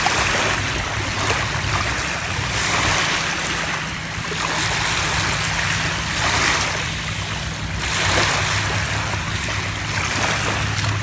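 Small lake waves washing against the shore, rising every two to three seconds, over a steady low rumble of wind on the microphone.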